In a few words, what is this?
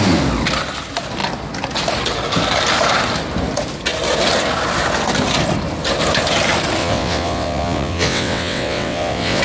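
machine motor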